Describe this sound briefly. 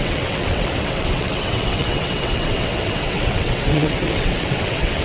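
Steady rushing roar of a waterfall, an even noise with no breaks.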